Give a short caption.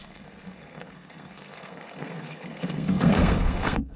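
Kitchen sink waste water running out of an opened cast iron drain line: a faint trickle.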